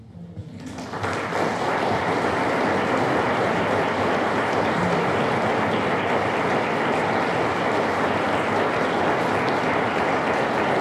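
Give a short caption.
Concert audience applauding.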